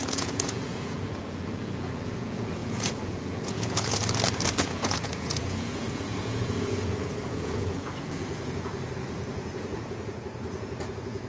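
Clear plastic packaging crinkling in short bursts as a hand leafs through packed cloth suits, busiest about four to five seconds in, over a steady low background rumble.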